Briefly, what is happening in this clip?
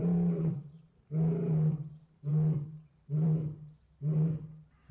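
Lion roaring: a long sequence of deep grunting roars, the first ones drawn out.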